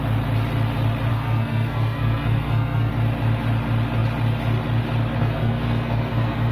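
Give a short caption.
Engine-driven mobile wood crusher running steadily.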